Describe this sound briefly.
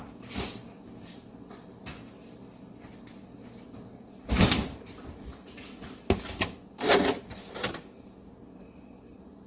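Irregular knocks and clunks of kitchen items being handled on a counter.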